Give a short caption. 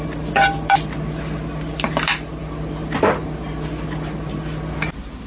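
Utensils clinking sharply against a glass mixing bowl as seasonings are added and mixed in.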